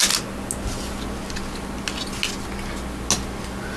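A stack of chrome trading cards handled and flicked through by hand: a sharp click just after the start, then a few faint ticks as cards are slid to the back of the stack, over a faint steady hum.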